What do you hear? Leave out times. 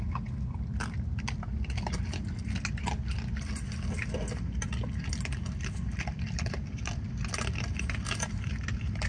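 Raccoons crunching dry cat food and clinking against a stainless steel bowl: many small irregular clicks and crunches, over a steady low hum.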